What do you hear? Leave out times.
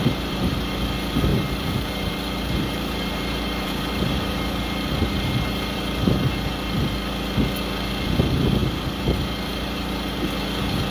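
A utensil tossing potato salad in a disposable aluminium foil pan.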